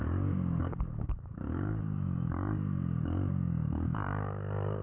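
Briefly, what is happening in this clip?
Motorcycle engine running while riding.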